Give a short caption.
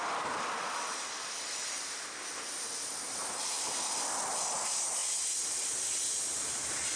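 A passenger train hauled by Amtrak P42DC diesel locomotives passes on a curve.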